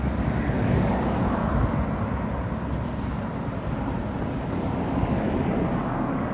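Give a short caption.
Road traffic: cars driving past one after another on a village street, each passing swelling and fading.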